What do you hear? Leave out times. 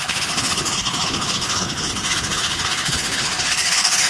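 Narrow-gauge steam locomotive working toward and past.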